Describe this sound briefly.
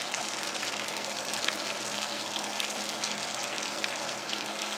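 Breaded potato boxty patties deep-frying in a saucepan of hot oil: a steady crackling sizzle.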